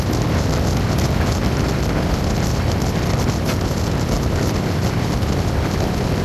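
Car driving at speed on a wet motorway: steady tyre-on-wet-road hiss and wind noise with a heavy low rumble, sprinkled with frequent light ticks.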